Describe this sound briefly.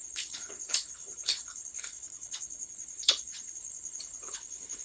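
Eating sounds.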